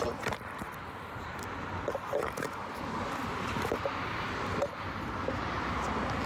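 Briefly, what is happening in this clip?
Phone being handled close to its microphone.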